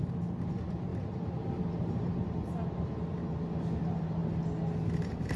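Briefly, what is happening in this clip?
Inside a New Flyer XD40 diesel transit bus under way: steady drone of the diesel engine and drivetrain with road noise.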